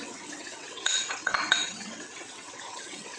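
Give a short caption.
Spoon clinking and scraping against a ceramic bowl as spice powder is spooned out and sprinkled over a pan of mutton: a few scattered sharp clicks over a faint steady hiss.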